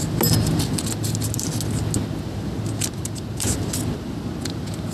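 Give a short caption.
Small survival-kit items handled in the hands: scattered clicks and rattles of small hard pieces such as a plastic vial and tweezers.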